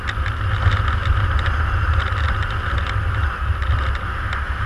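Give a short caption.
Rushing airflow of a paraglider in flight buffeting the microphone: a steady low rumble with a hiss that swells and eases unevenly.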